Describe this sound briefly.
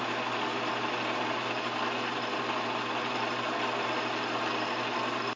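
Milling machine running a quarter-inch end mill through a metal plate: a steady motor hum with the hiss and chatter of the cut.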